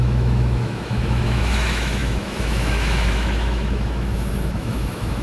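Road noise inside a moving vehicle's cab: a steady low engine hum under tyre and wind rush, the rush swelling for a couple of seconds midway.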